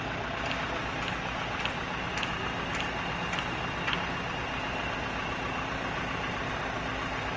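Diesel engines of truck-mounted mobile cranes running steadily while they lift a steel roof truss. In the first half there is a run of about eight sharp ringing clicks, roughly two a second.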